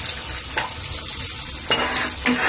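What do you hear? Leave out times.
Chopped onions sizzling as they fry in hot oil in a metal kadhai, with occasional sharp knocks and scrapes of a utensil against the pan.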